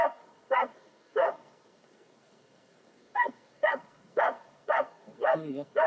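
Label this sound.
dog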